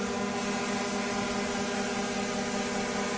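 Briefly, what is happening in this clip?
DJI Mini 3 Pro drone's four propellers whirring steadily as it hovers, a constant buzzing whine of several tones together.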